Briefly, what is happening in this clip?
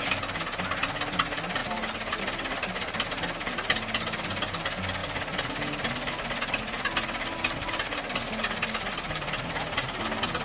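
1919 Fordson tractor's four-cylinder engine running at idle: a steady, rapid knocking clatter that holds the same level throughout.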